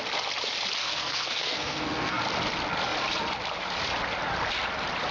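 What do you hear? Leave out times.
Creek water running, with steady splashing.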